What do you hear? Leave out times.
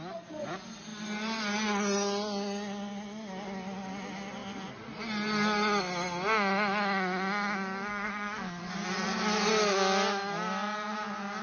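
Several small youth motocross bikes racing along a sand track, their engines revving up and down through the gears as they pass, over a steady drone.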